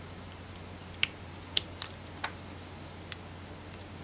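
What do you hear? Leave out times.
Light plastic and metal clicks and taps as audio jacks are fitted into the holes of a small circuit board.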